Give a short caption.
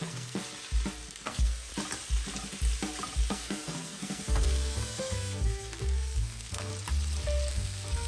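Diced bacon and sliced mushrooms sizzling in a nonstick frying pan, stirred and scraped round with a wooden spatula, giving a steady sizzle broken by short scrapes and taps.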